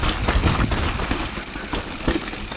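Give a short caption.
Rocky Mountain 790 MSL full-suspension mountain bike riding down a rocky dirt trail: tyres rumbling over gravel and stones, with clattering knocks as the bike hits rocks.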